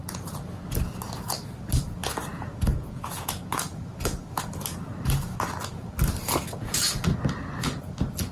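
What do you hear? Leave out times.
Foam adhesive pop dots being peeled off their backing sheet and pressed onto cardstock: faint, irregular small clicks and paper rustles.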